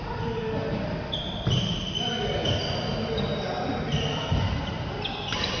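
Badminton rally on an indoor court: shoes squeaking sharply on the court floor again and again, with thudding footfalls and a couple of sharp racket hits on the shuttlecock, one about one and a half seconds in and one near the end, in an echoing hall.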